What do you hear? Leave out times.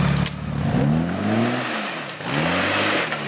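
Suzuki SJ (Samurai) off-roader's engine revving up and down over and over.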